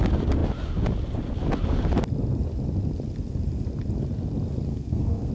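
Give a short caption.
Strong mountain gale buffeting the microphone: a loud, rushing wind noise heaviest in the low end.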